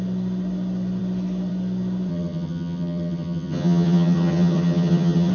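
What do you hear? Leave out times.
Steady electric motor hum, plausibly from the idling motor of an industrial sewing machine.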